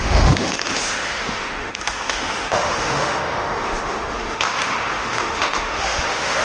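Ice hockey play: skates scraping over the ice amid the rink's echoing hum, with several sharp clacks of sticks and puck.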